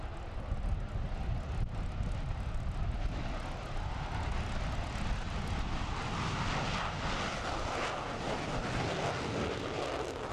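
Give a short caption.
Twin General Electric F414 turbofans of an F/A-18F Super Hornet, a loud jet roar as it takes off and climbs away.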